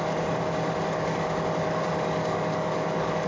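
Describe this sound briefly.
Steady drone of a large cargo ship's diesel engine getting under way, a low hum with a steady higher tone above it.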